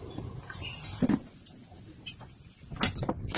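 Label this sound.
knife chopping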